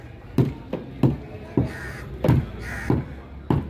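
Heavy curved knife chopping barracuda pieces on a wooden block: about seven sharp chops at uneven intervals. A crow caws twice in the background, about two and three seconds in.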